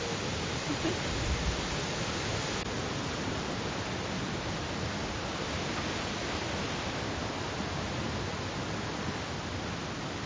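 Steady, even rushing noise of falling water from a nearby waterfall and creek, with a short bit of a voice at the very start.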